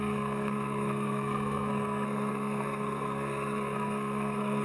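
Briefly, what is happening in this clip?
Tow boat's engine running steadily at speed over the rush of water and spray along the hull.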